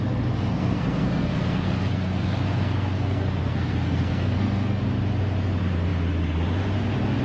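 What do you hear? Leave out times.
Freshly built Ford 351 Cleveland V8 with a Comp Thumper camshaft running steadily through its camshaft break-in, its note wavering slightly with an uneven, lumpy beat.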